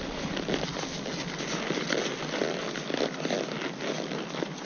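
Horses walking on a gravel road: a steady run of irregular hoof steps crunching on gravel.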